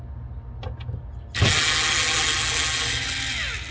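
Power screwdriver running to back out a screw from the amplifier's steel bottom plate. It starts suddenly about one and a half seconds in, runs steadily for about two seconds, and winds down with a falling whine near the end.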